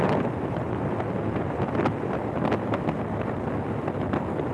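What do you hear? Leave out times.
Wind rushing and buffeting over the phone microphone of a motorcycle moving at speed, with road noise underneath.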